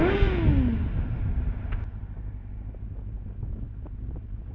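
Motorcycle engine revving up and falling back within about a second, over wind rush. It then settles into a lower, quieter running note with road and wind noise.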